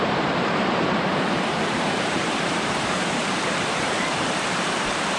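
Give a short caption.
Rushing water of a shallow cascade pouring in sheets over smooth sandstone ledges, a steady unbroken rush.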